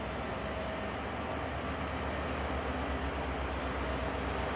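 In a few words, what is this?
freight train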